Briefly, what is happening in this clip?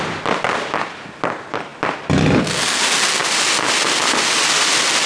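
Dominator 'Breaking News' 49-shot fireworks cake firing multi-color crossettes.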